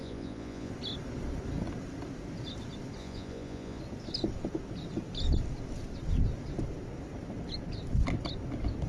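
Silvereyes giving short, high single chirps scattered through, with a few dull knocks on the wooden feeder as birds land and peck at the seed cake, the loudest about five seconds in.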